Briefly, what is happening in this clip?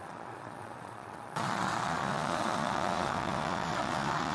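A quiet, steady hiss of light rain.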